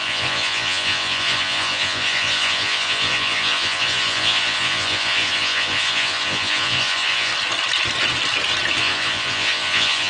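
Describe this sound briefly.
Kitchen faucet running steadily into a stainless steel sink, with a few faint knocks of things being handled nearby.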